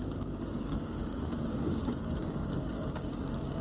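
Steady low rumble of a car travelling at highway speed, heard from inside its cabin: tyre and engine noise.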